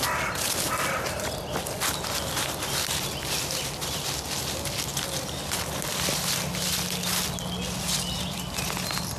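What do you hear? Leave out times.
Footsteps and rustling through woodland undergrowth and dry leaf litter, an uneven run of crackles and swishes with a couple of louder snaps.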